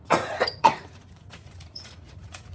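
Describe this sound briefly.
A person coughing: one cough.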